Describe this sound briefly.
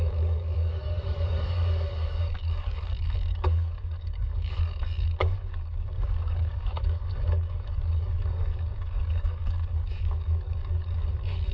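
Steady low rumble of wind buffeting a camera microphone on a cyclocross bike ridden at speed, with the tyres running over path and forest dirt. Now and then the bike rattles and knocks sharply over bumps in the trail.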